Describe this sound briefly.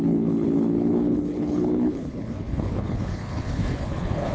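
KTM 690 SMC R's single-cylinder engine under hard acceleration, its pitch climbing and falling back again and again as it runs through the gears, with several short throttle-offs where the sound briefly drops.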